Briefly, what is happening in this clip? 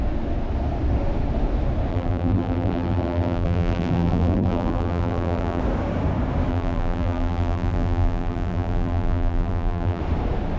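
Steady rush of water and an inflatable tube sliding down a water coaster flume, heard from the rider's seat, with wind buffeting the microphone.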